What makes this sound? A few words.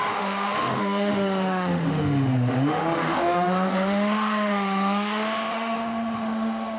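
car engine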